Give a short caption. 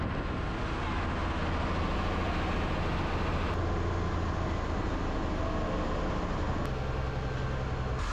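MSRTC Lalpari bus on the move: steady engine drone and road noise. The sound changes abruptly a few times where separate clips are joined.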